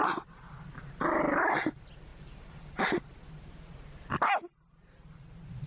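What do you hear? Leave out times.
Border terrier barking in separate single barks, about five over the stretch.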